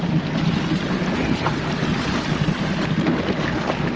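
Sea water splashing and sloshing at the side of a boat as a hooked striped marlin is held alongside. There is steady wind noise on the microphone underneath.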